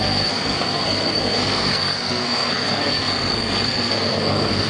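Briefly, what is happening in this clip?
Transall C-160's two Rolls-Royce Tyne turboprop engines running as it taxis: a steady high whine over a broad, even rumble.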